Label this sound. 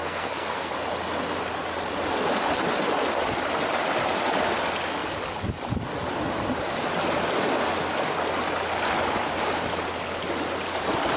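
sea waves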